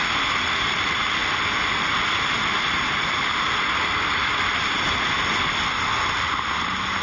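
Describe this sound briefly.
Jet ski running at speed: a steady engine drone under loud rushing wind and water noise.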